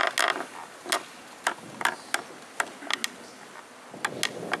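A dozen or so sharp, irregular clicks and knocks, several crowded together at the start and the rest spaced about a third to half a second apart.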